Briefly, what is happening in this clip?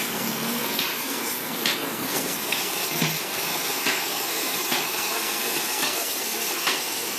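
Gas welding torch hissing steadily as a seam on a metal degh (cauldron) is welded.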